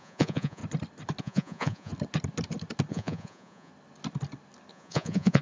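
Typing on a computer keyboard: a quick, irregular run of keystrokes, a short pause about three seconds in, then a few more keystrokes near the end.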